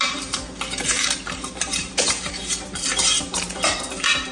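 Metal spoon scraping and clinking against a container while stirring and scooping a thick ground mix, in separate strokes about once a second.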